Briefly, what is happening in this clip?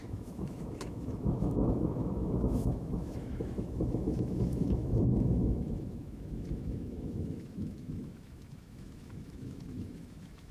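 Thunder rumbling continuously from a close thunderstorm.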